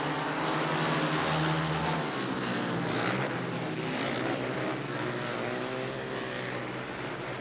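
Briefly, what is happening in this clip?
Speedway bikes' 500cc single-cylinder methanol-burning engines racing, the note rising and falling as the riders go into and out of the bends.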